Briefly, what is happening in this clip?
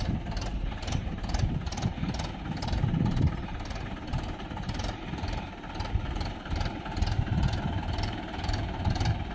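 Swaraj farm tractor diesel engines running, the level rising and falling.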